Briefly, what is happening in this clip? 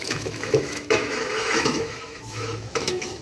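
A few sharp knocks and clatters.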